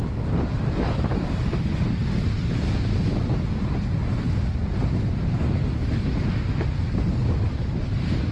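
Loud wind buffeting the microphone while kitesurfing, over rushing water, with a few short splashes near the start and near the end.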